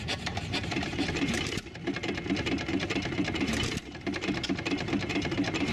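Antique single-cylinder stationary gas engines with open flywheels running, making a fast, even mechanical clatter of clicks and knocks.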